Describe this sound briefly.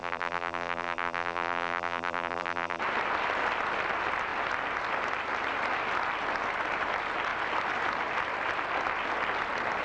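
Audience applauding.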